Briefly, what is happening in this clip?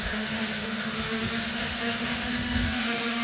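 Multirotor drones hovering at close range.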